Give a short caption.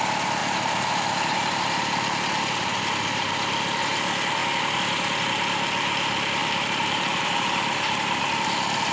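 Hero Majestic moped's small two-stroke engine idling steadily, running after being repaired and started.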